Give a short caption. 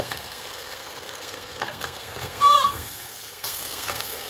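Onions, lentils and spices sizzling in oil in a steel pressure-cooker pot while a hand stirs them, with scattered clicks against the pot.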